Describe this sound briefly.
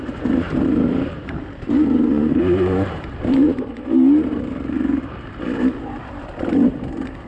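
Dirt bike engine on single-track trail, the throttle blipped on and off in short bursts with quieter stretches of low running between.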